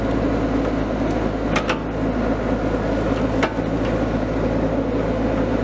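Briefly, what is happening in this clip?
Tracked excavator's diesel engine running steadily while the bucket digs into a pile of snow and dirt.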